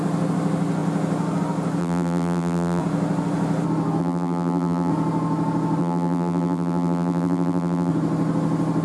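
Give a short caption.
Diesel train at a station platform: a steady engine drone throughout.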